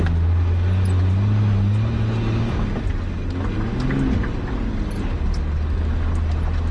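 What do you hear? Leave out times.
Nissan Patrol Y60 engine running under load over rough ground, its pitch rising and falling as the throttle is worked, with a few sharp clicks and knocks.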